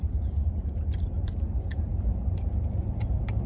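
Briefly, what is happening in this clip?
Steady low rumble of a car's engine and road noise heard from inside the cabin.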